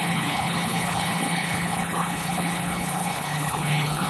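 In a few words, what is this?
heat gun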